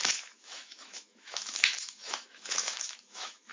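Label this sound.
slime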